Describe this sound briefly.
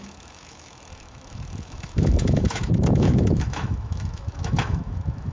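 A bicycle's 10-speed drivetrain turning, with the chain running over the cassette as the Shimano rear derailleur shifts between cogs and sharp clicks at the shifts.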